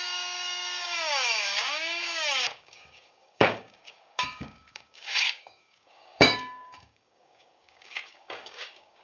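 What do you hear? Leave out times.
Handheld rotary multi-tool grinding rust off a steel brake caliper bracket, its motor whine wavering in pitch as the bit bites.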